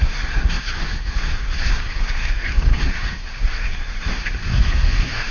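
Wind buffeting the microphone in a heavy, uneven low rumble, with irregular soft scuffs and knocks under it.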